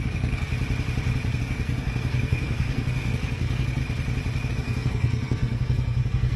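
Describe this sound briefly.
Ducati twin-cylinder motorcycle engine idling steadily on a workshop lift, running evenly after an ignition misfire on the front cylinder was dealt with.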